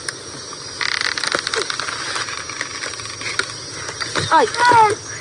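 A crackling rustle lasting about a second, starting about a second in, then a boy's short cry of "ay" near the end.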